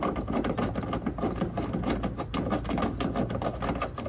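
Ratchet with a 10 mm socket clicking rapidly as a tail light mounting bolt is backed out, stopping near the end.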